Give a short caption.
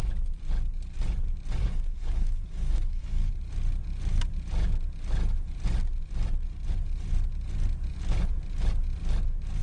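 Mercedes-Benz 190D 2.5's five-cylinder diesel cold-started below freezing on 100% waste vegetable oil.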